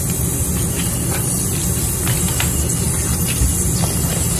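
A steady low rushing hiss, with a few faint light clicks over it.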